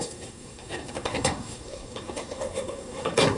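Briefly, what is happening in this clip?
A screwdriver working screws out of a cooker's sheet-metal access panel, with irregular metallic clicks, scrapes and small knocks.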